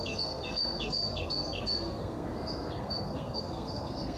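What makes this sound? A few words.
songbird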